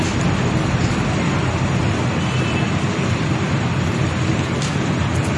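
Steady street ambience: an even, low rumble with no distinct voices or single sharp sounds.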